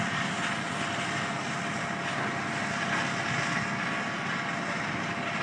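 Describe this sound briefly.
Fire ladder truck's diesel engine running steadily while it drives the water stream from the raised aerial ladder, with a steady whine over the engine and hiss.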